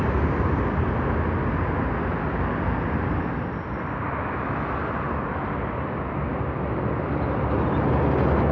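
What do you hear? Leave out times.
Steady heavy road traffic: city buses and cars passing, with tyre noise and diesel engine hum.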